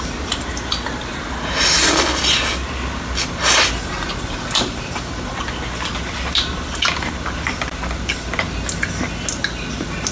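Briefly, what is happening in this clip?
A person eating ramen noodles with chopsticks.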